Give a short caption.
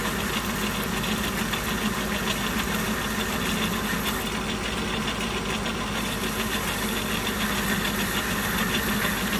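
Centre lathe running with a steady hum as the tool is hand-fed through the compound rest, taking a taper-turning cut on a metal workpiece.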